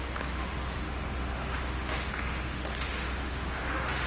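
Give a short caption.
Roller hockey play in an indoor rink: scattered sharp clacks of sticks and puck, with skate wheels rolling on the plastic sport-court floor and players calling out, over a steady low hum.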